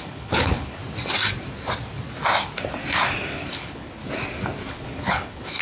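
A spoon stirring dry chickpea flour in a bowl, breaking up lumps. It makes a series of short, soft scrapes and crunches, roughly one or two a second.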